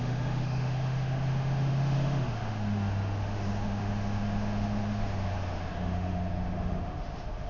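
L5P Duramax 6.6-litre V8 turbo-diesel pickup heard from inside the cab while driving: a steady deep engine drone that drops in pitch about two seconds in and shifts again a few seconds later, with road noise above it.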